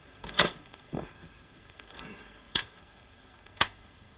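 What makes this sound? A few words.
abacus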